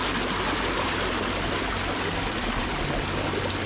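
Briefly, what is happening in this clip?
Rain-swollen water running steadily out of an overflowing farm pond along a channel: a continuous, even rushing of water.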